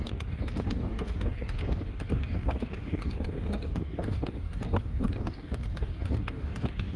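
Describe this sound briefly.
Horse trotting fast on an asphalt road, pulling a two-wheeled cart: a quick, steady clatter of hoofbeats over a low rumble.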